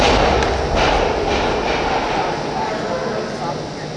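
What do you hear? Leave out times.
Voices and crowd noise echoing in a large hall, with several heavy thuds from a loaded barbell on a weightlifting platform during a 167 kg clean and jerk attempt.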